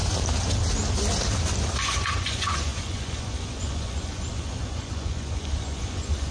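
A short run of light crunching steps in thin snow about one and a half seconds in, over a steady low rumble.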